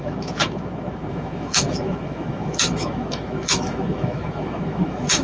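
Kitchen scissors snipping pepperoni slices into large pieces: a handful of short, sharp snips, about one a second and irregularly spaced.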